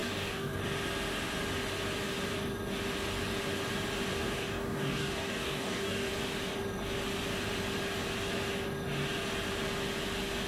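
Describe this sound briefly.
Wide-format inkjet printer running as it prints: a steady hum with one constant tone.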